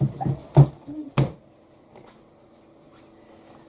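Four short knocks and clicks in quick succession during the first second and a half, then a quiet kitchen with a faint steady hum.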